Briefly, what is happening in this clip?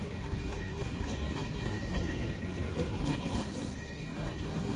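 Union Pacific coal train's cars rolling past close by: a steady rumble and clatter of steel wheels on the rails, with a thin high tone held throughout.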